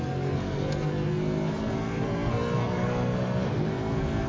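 Ford Mustang GT's 5.0 V8 accelerating hard under full throttle, heard from inside the cabin; its pitch climbs steadily with a brief dip about four seconds in.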